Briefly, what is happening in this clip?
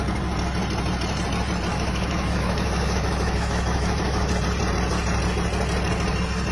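Secondhand diesel engine idling steadily with an even, unchanging beat.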